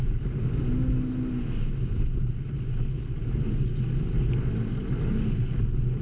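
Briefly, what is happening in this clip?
ATV engine running steadily as the machine is ridden along, heard from on board, with brief rises in revs now and then.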